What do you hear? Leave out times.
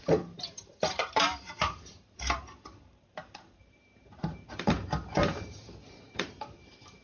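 Hard plastic and metal knocking and clicking as a Briggs & Stratton fuel tank is set onto a small engine and pressed into place by hand.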